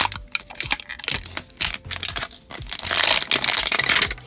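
Thin printed plastic wrapper crackling and tearing as it is peeled off a small plastic toy cauldron, with a dense stretch of crinkling about three seconds in.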